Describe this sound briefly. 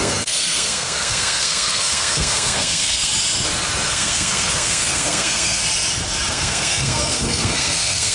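Steam locomotive moving slowly past, hissing steam from its open cylinder drain cocks over a low rumble of wheels on rail.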